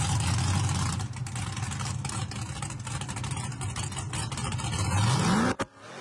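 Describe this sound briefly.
Drag car's engine running loudly with a deep, steady rumble.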